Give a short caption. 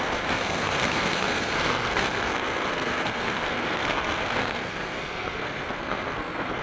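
Steady rushing wind noise on a keyring camera's small microphone as it is carried through the air.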